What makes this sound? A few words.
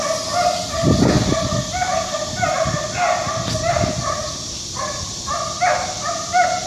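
dog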